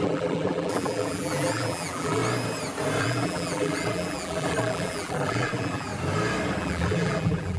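Nissan RB25DET turbocharged straight-six running on its first start after an exhaust manifold gasket replacement, being revved.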